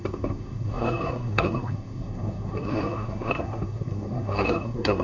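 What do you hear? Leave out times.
A spotted auger shell (Oxymeris maculata) turning in a ceramic bowl of water as a screw pump: water sloshing and gurgling, with repeated clinks and knocks of the shell against the bowl. A steady low hum runs underneath.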